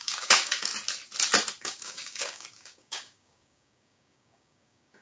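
Foil Pokémon booster pack wrapper crinkling and tearing as it is handled and opened, a quick run of crinkles that stops about three seconds in.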